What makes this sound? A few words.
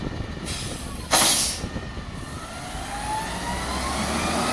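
garbage truck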